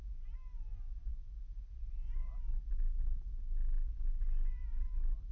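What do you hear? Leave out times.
Steady low road and engine rumble inside a moving car.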